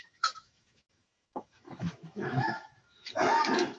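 Soft pastel stick rubbed across fine-grit sanded pastel paper (UArt): two short scratchy strokes in the second half, after a light tap about half a second in.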